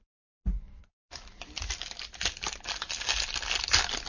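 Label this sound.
card pack wrapper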